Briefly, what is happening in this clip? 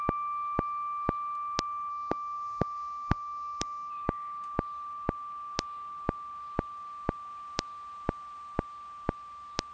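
A single struck bell-like tone ringing out and slowly fading.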